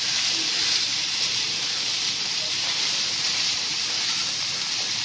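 Vegetable samosa filling of potato, peas, carrot and onion sizzling steadily in oil in a frying pan.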